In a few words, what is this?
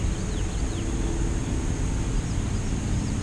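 outdoor ambience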